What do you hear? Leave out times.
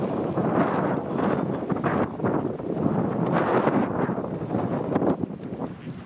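Wind buffeting the camera microphone, rising and falling in uneven gusts.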